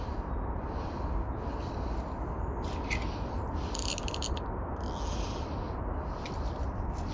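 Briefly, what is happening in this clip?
Steady rumble of wind and handling on the microphone, with a few short bursts of scraping and rustling.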